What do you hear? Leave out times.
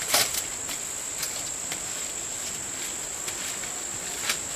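Steady high-pitched insect drone.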